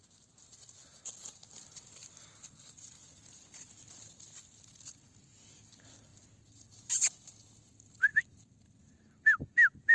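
Dry fallen leaves rustling as a Kangal puppy runs through them, then one sharp loud knock. Near the end comes a quick run of about eight high-pitched puppy yaps, each a short falling note, about three a second.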